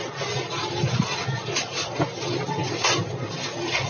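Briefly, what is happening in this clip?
Hands rolling bread dough back and forth on a floured wooden table: faint rubbing and scuffing, with a few light sharp ticks.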